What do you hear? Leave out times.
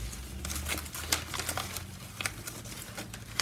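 Thin plastic packaging strapping band crinkling and scraping as it is hand-woven, the strips bent and slid through one another in a steady run of irregular crackles and rustles.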